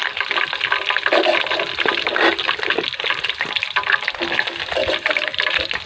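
Swamp eel pieces deep-frying in hot oil in a steel wok, a steady crackling sizzle full of small pops, while a metal spatula scrapes in the pan lifting the fried pieces out.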